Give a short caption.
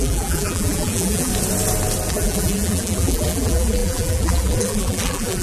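Broth boiling hard in a hot pot, a steady bubbling and sizzling hiss.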